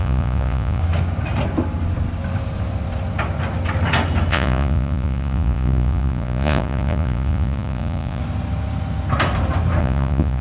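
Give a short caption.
Excavator's diesel engine running steadily and rising in several stretches as the hydraulics take load, with sharp knocks and clanks now and then from the machine at work.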